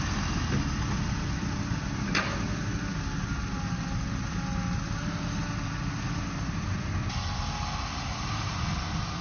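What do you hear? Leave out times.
Diesel engines of a Mitsubishi Colt Diesel dump truck and a hydraulic excavator running steadily, with a few sharp knocks.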